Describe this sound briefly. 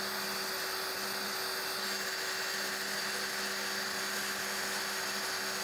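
Electric nail drill running at a steady speed, its cone bit filing gel off a fingernail for a fill-in gel removal. It makes a constant whine.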